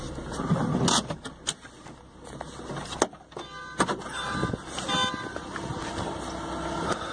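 Inside a car: the engine runs with a steady low hum, with scattered clicks and knocks as the phone is handled and a couple of short pitched sounds near the middle.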